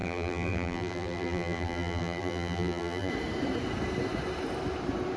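Electric commuter train at the platform, giving a steady high-pitched whine over a low rumble. The whine sets in just after the start and fades out near the end.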